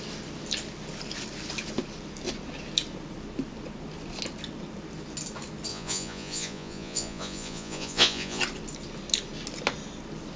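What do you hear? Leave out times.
Close-up sounds of people eating at a table: chewing and lip smacks, with scattered clicks of forks on plates.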